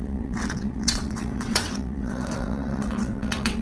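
Scattered small clicks and light scrapes of a hard plastic coin case being handled and pried at, over a steady low hum.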